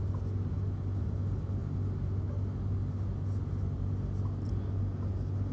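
A steady low hum of background noise, with a few faint scratches of a marker writing on a whiteboard.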